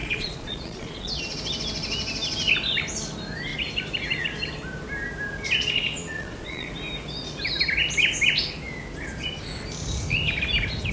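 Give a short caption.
Several small birds chirping and trilling, many short high calls overlapping one another.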